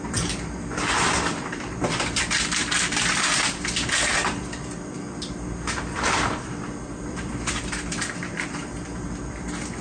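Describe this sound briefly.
Plastic food packaging crinkling and rustling in bursts as packets are opened and handled.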